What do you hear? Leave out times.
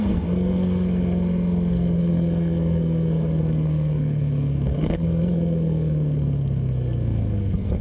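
Exhaust note of a 2012 Mercedes C63 AMG's 6.2-litre V8 on the stock exhaust, heard at the tailpipes while driving.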